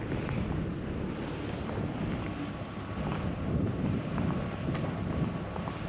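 Wind blowing across the microphone, a steady rushing noise that rises and falls slightly.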